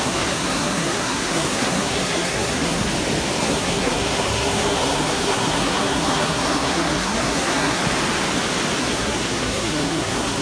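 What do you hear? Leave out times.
Ocean surf breaking and washing up a sandy beach: a steady, unbroken rushing hiss.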